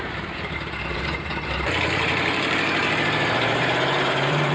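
Engine of an old utility truck running, its pitch rising gradually from about two seconds in as the truck pulls away.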